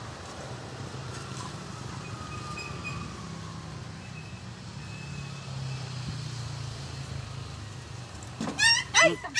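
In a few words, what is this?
puppy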